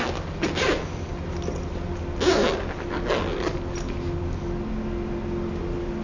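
A zip on a bag or case pulled open in several quick strokes, then two louder rustling scrapes as the case is handled and opened. A steady low hum comes in about two seconds in.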